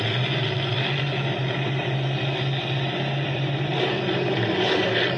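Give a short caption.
Drag-racing altered's big Hemi V8 idling loudly and steadily after its burnout, with small changes in pitch. It is heard as a livestream's audio played through computer speakers.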